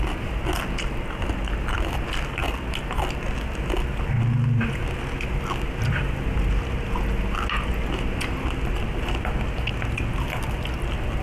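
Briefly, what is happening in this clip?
Close-up eating sounds: chewing and biting crispy deep-fried pork leg (crispy pata), with scattered crunches and wet mouth clicks as the skin and meat are torn off by hand and eaten.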